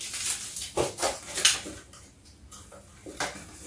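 Small camera accessories and their packaging being handled on a tabletop: a few light clicks, clatters and rustles, most of them in the first two seconds and one more near the end.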